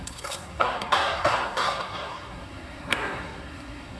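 Handling noise from fitting a scooter steering damper: a quick run of light clicks, then scraping and rubbing of hands and metal parts about a second in, with one more scrape near the end.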